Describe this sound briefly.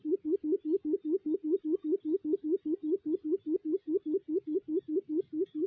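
Quail giving its low drumming call.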